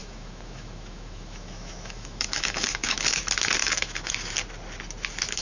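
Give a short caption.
A blind-bag packet crinkling in bursts as it is handled and opened by hand, with sounds of the packet tearing.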